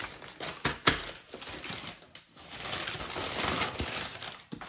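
Brown paper mailer crinkling and rustling as it is handled and pushed aside, with a sharp tap about a second in.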